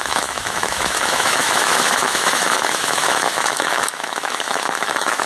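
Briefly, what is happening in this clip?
Steady rain falling, a dense patter of many drops.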